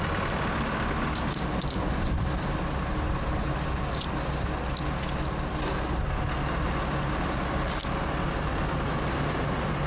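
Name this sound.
traffic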